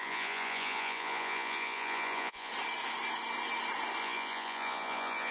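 Handheld electric air blower running steadily, blowing air out through a long pipe extension, with a steady high whine over the rush of air. The sound breaks off for an instant about halfway through.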